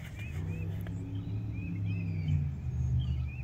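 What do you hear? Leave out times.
Small birds chirping over and over, faint.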